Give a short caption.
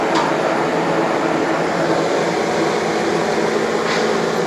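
A steady mechanical whir with a faint hum.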